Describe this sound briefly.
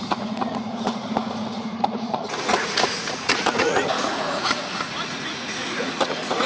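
Skateboard wheels rolling and carving across a concrete bowl, with many sharp clacks and knocks throughout.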